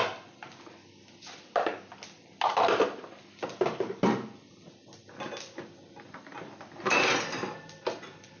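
Irregular clinks and knocks of kitchen utensils and containers, with a louder ringing clink about six and a half seconds in.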